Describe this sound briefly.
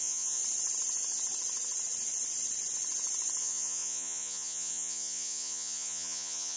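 CNC flatbed leather sewing machine running a quilting pattern.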